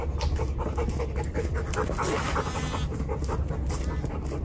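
A dog panting, in a run of short, uneven breaths over a steady low rumble.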